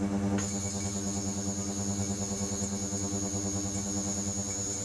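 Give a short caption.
Ultrasonic tank with 28 kHz and 72 kHz transducers running in water, giving a steady buzzing hum.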